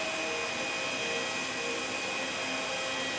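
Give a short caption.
Steady jet whine and rush from a parked airliner with engines shut down, typical of its auxiliary power unit running, holding several even tones throughout.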